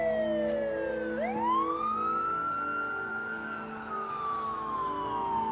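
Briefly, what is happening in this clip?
Ambulance siren wailing.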